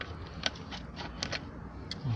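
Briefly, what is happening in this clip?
Scattered small clicks and taps, irregular and sharp, of pliers and hard plastic engine-bay parts being handled as hoses are worked loose from a car's air filter housing.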